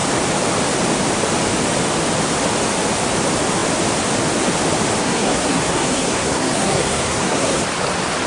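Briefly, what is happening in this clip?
Small mountain-creek waterfall and cascades rushing steadily.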